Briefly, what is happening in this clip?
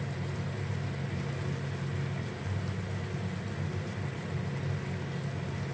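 Steady low motor hum with an even hiss over it.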